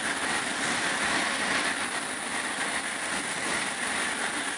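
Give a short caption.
700-series Shinkansen train running through a station at speed without stopping.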